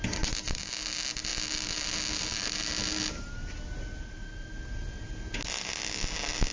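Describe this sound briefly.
Wire-feed welder arc crackling and hissing as steel tubing is welded.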